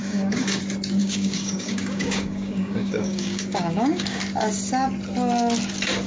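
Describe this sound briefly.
Indistinct background voices of other people in a small shop over a steady low electrical hum.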